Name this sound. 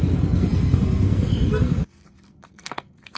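traffic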